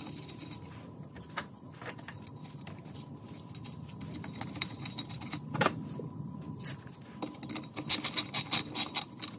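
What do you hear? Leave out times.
Ratchet with a 5/16 socket clicking in quick runs as the muffler bolts on a Stihl MS 390 chainsaw are tightened.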